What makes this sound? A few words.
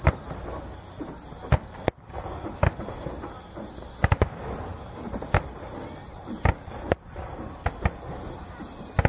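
fireworks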